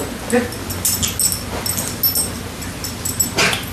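A black-and-tan hound moving about and sniffing at the floor, with scattered light jingling clicks and one short, sharp snuffle near the end.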